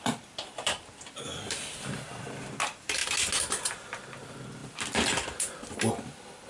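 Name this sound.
handling noise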